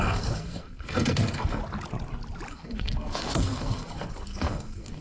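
Water splashing against a small fishing boat's hull as a landing net is dipped in to scoop a hooked fish, with irregular knocks of gear on the boat and a steady low rumble.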